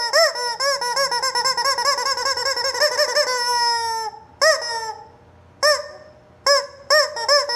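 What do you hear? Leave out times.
Rubber screaming-chicken toy being squeezed, giving long, loud squawking squeals that warble rapidly up and down in pitch.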